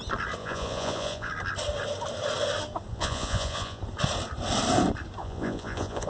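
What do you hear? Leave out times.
Dry dog food kibble pouring from a bag into a galvanized metal trash can: a rattling hiss that comes in long runs with a few short breaks.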